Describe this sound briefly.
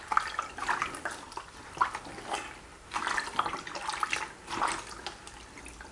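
Foam dirt bike air filter squeezed and kneaded by gloved hands in a bucket of air filter cleaning solution: wet squelching and sloshing in irregular bursts.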